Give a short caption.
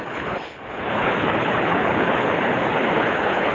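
Sea surf washing and breaking against shore rocks, a steady rushing wash.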